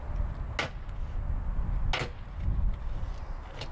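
Plastic clips of a Tesla Model 3 trunk-lid trim panel snapping loose as the panel is pulled off by hand: two sharp snaps about a second apart and a fainter one near the end, over a low rumble.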